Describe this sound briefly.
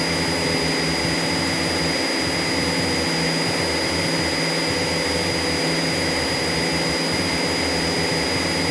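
Cessna 172's piston engine and propeller droning steadily in the cabin during the climb-out after takeoff.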